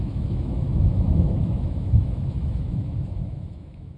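Rolling thunder with rain, a low rumble that fades out over the last second.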